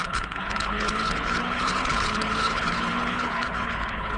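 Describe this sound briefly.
Rally car's engine heard from inside the cabin under hard driving, its pitch rising and falling again and again as the car accelerates and eases off, with a steady high whine running over it.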